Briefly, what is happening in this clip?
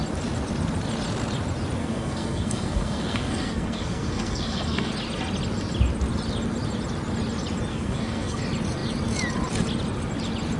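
Knife cutting through the crisp, scored rind of a roasted pork tomahawk steak on a wooden board.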